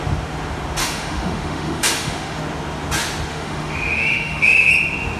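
A high-pitched whistle blown twice in quick succession, like a railway guard's dispatch whistle, over the steady hum of a train idling at the platform. Three short hisses come about a second apart before the whistle.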